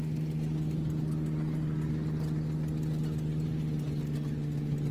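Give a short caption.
Miniature railway locomotive's engine running steadily while hauling the train, a constant low hum with no change in pitch.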